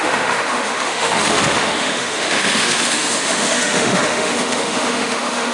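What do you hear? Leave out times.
Lionel 1930s-era tinplate electric toy locomotive running on three-rail track: a steady motor whir with the wheels clattering and clicking over the rails. Its gears have a slight grind.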